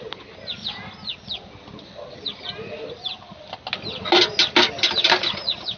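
Small birds chirping over and over: quick, high, downward-sliding chirps several times a second. About four seconds in comes a brief cluster of louder, sharper sounds.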